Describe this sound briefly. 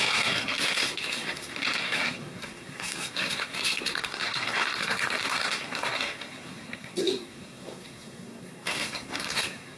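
Wooden rolling pin rolling out dough on a paper-covered counter, with the paper crinkling and rustling.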